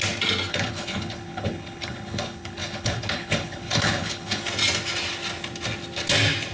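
Irregular small clicks, scrapes and rattles of a computer motherboard and its parts being handled and fitted into a Power Mac G4's metal case. The loudest is a single sharp knock near the end.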